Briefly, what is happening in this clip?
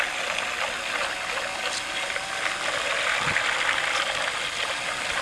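Water churning steadily from a 19-inch model tug's propeller wash through its Kitchen rudder, under a faint motor whine that wavers slightly in pitch.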